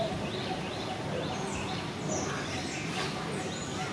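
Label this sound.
bird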